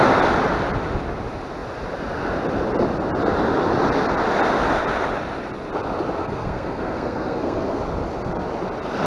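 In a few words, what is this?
surf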